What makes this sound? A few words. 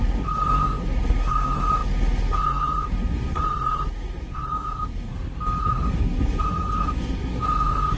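motor grader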